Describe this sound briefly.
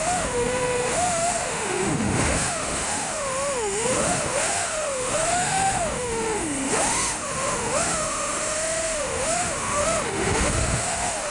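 Eachine Wizard X220 racing quadcopter's brushless motors and 5-inch props whining, the pitch swinging up and down constantly with throttle as it flies acro through racing gates. Heard up close from the quad itself, with a gusty hiss of rushing air.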